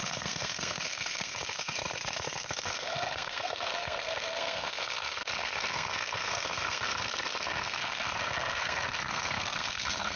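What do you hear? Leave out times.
Fireworks fired from a handheld firework tube, a dense, unbroken rapid crackling and popping of burning shots and crackling ground fireworks.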